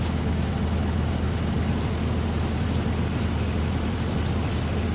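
Optare Solo SR bus's engine and drivetrain running steadily while under way, heard inside the passenger saloon as a constant low drone with road noise. Bus enthusiasts call this sound "hoovery" for its vacuum-cleaner-like whine.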